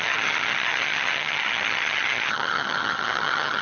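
Heavy tropical downpour, a loud steady hiss of rain, with vehicles driving through ankle-deep flood water on the road. The sound changes abruptly about two and a half seconds in.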